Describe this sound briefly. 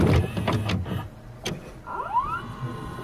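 Videocassette recorder mechanism loading and playing a tape: a run of clunks and clicks over a low hum.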